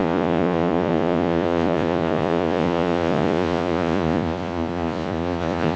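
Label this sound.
wind noise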